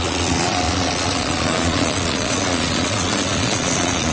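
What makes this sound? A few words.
tractor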